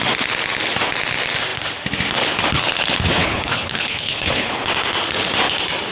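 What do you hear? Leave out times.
Blank gunfire from rifles and machine guns: a dense, continuous crackle of overlapping shots, with quick runs of automatic fire.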